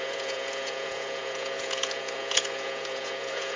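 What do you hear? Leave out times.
Hobby knife lightly scoring lines into a foam wall piece along a steel ruler: short faint scratching strokes and three sharp clicks of the knife and ruler, over a steady faint hum.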